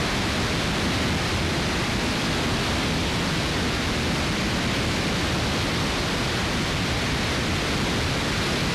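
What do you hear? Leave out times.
Steady, loud rush of wind noise: airflow buffeting a camera mounted on the wing of a light aircraft in flight.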